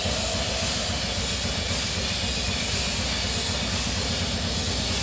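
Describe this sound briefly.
Drum kit played fast in a live drum solo: an unbroken wash of cymbals over rapid, steady bass drum strokes, loud and dense throughout.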